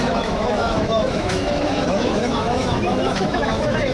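Several people talking and chattering in a busy hall, with a few light knocks.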